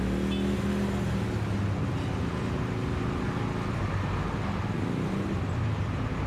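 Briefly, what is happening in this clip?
Heavy diesel trucks passing close by, their engines running loudly over steady traffic noise.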